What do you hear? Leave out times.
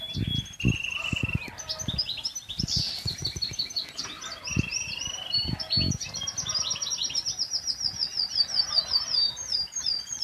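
Small birds chirping and trilling continuously in quick, repeated high notes, several overlapping.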